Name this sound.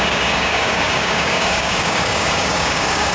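rushing noise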